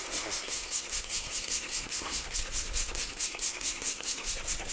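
Hand trigger spray bottle misting water over dry compost, squeezed rapidly and evenly so that it gives a quick train of short hisses, several a second.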